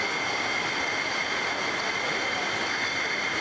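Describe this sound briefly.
A high-speed beer-bottle case packer running on a packing line: a steady mechanical din with a constant high whine and several fainter high tones above it.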